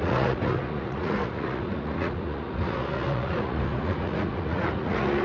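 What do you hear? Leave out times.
Grave Digger monster truck's supercharged V8 engine running loud and hard as the truck drives the dirt track and launches off a ramp, heard from the stadium stands.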